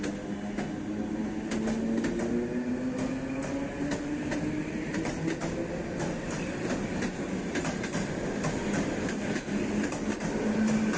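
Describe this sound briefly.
ER2 electric multiple unit pulling away and gathering speed: its traction motors whine, several tones climbing steadily in pitch, over frequent sharp clicks of wheels passing over the rails.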